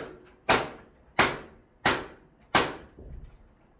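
Five sharp knocks, evenly spaced about two-thirds of a second apart, each with a short ring: a hand striking the end of a combi blind's headrail to seat it in its mounting brackets.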